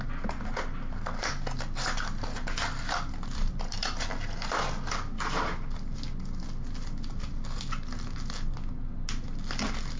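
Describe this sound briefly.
Foil trading-card pack wrappers crinkling and being torn open, with cards being handled: irregular rustles and crackles throughout, over a steady low hum.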